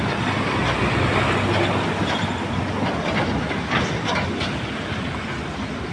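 Excavator diesel engines running steadily under load, a low hum under mechanical clatter, with a few light metallic clanks around the middle and near the end.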